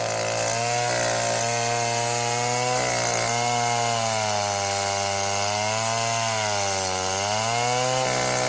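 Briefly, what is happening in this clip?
Chainsaw engine running at low speed.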